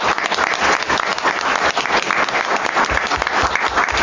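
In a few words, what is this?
applause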